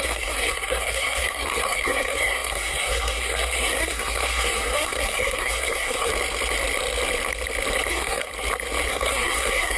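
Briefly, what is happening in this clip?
Mountain bike riding over a dirt singletrack, heard through a handlebar-mounted GoPro in its housing: a loud, steady rumble of tyres, vibration and wind, with a few short knocks from bumps.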